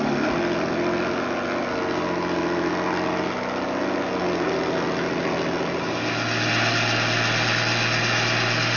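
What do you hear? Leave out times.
Helicopter engine and rotor heard from inside the cabin: a wavering hum that climbs in pitch.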